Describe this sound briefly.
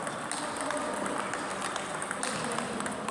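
Table tennis balls clicking off paddles and tables at several tables at once: many sharp, irregular clicks, echoing in a large gym.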